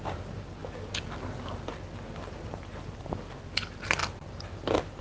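Close-up eating sounds: chewing and biting into crisp raw vegetables, with a run of sharp, loud crunches in the second half.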